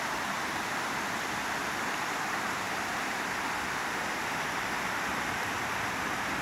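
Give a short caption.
Shallow river rapids rushing over rocks and a low weir.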